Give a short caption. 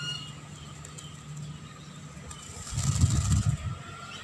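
A motor vehicle passes.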